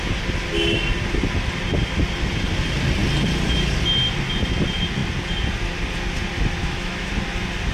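Steady fan-like background noise with scattered light handling knocks and plastic rustles as a ring light is fitted onto the microscope, with a short string of faint high beeps in the middle.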